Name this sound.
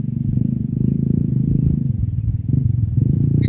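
bulbul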